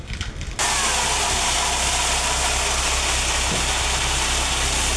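Dump truck unloading gravel: the engine runs steadily to raise the bed, and the gravel pours out of the tipped bed as a loud, steady rushing that starts suddenly about a second in.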